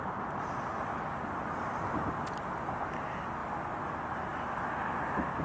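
Steady hum of distant road traffic: an even, low rush with no separate events standing out.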